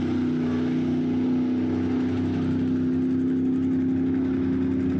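Loud truck engine held at high, steady revs, its pitch staying almost level throughout.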